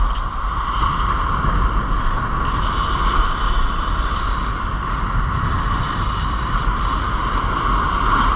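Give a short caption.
Wind buffeting the microphone, a steady low rumble, with surf washing up the beach.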